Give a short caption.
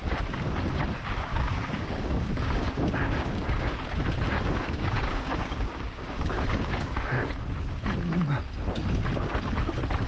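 Wind buffeting a rider-mounted camera's microphone, mixed with the rumble and clatter of a mountain bike descending a dry dirt trail at speed, full of small knocks as it runs over bumps.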